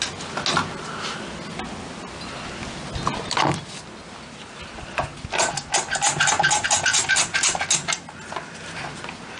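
Metal caulking gun being loaded with a sealant cartridge: clicks and rattles from the plunger rod and trigger mechanism. A sharp clack comes a few seconds in, then a quick run of metallic clicking lasts about two and a half seconds.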